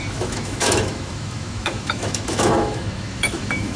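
Clicks and clinks of metal grill control knobs being pulled straight off their stems on a stainless-steel control panel: about seven sharp, irregular clicks, a couple with a short metallic ring.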